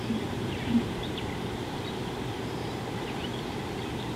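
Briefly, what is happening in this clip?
Small birds chirping in short, scattered calls over a steady low hiss of outdoor ambience, with a few louder sharp notes standing out now and then.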